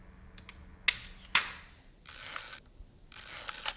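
Hasselblad medium-format film camera being worked by hand: two sharp mechanical clicks as the shutter is released, then the winding knob turned in two half-second ratcheting strokes, the second ending in a couple of clicks as it stops.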